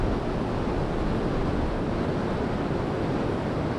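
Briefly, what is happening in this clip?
Ocean surf breaking offshore and washing up the sand around the pier pilings, a steady rush of waves.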